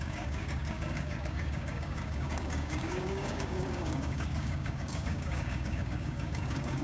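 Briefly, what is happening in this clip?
Ford V8 flathead engine of a Bren (Universal) Carrier idling steadily.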